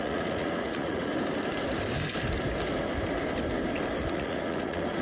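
Horumon (offal) sizzling on a mesh grill over hot charcoal: a steady crackling fry, swelling louder briefly about two seconds in.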